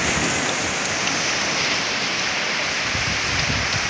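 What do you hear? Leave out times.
Steady hiss and wash of small waves breaking on a sandy beach.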